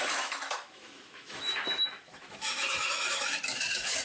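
A whisk scraping and stirring thick cheese sauce in a nonstick saucepan. It starts with a scratchy burst, goes quieter, then becomes quick, repeated strokes over the last second and a half.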